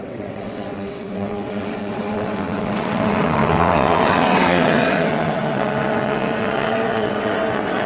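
Two-stroke outboard engine of a stock racing hydroplane running flat out. It grows loud as the boat passes close about three and a half seconds in, then drops in pitch as it moves away.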